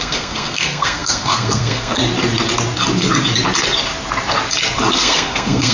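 Close-miked chewing of a chocolate sandwich cake with a seed-coated rim, with many short mouth clicks and smacks. A fresh bite comes near the end.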